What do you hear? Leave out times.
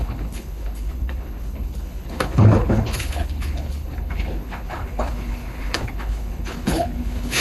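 Clicks, knocks and rubbing from an industrial sewing machine head being handled and adjusted by hand.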